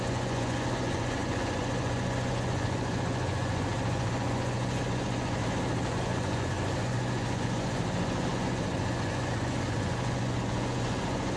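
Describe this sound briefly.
Fishing boat's engine running steadily, a constant deep hum with no change in speed.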